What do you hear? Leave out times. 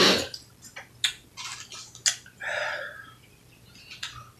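A paper taco wrapper being unfolded by hand.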